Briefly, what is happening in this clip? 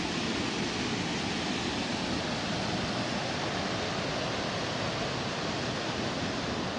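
Steady rush of water tumbling over a series of small rock cascades.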